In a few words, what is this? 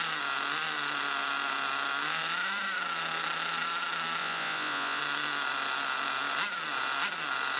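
RC engine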